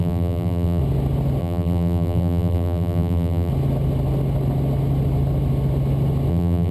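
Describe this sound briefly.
Robinson R44 Raven II helicopter in cruise flight heard from inside the cabin: its six-cylinder Lycoming IO-540 engine and rotors make a loud, unbroken drone with one strong steady low hum.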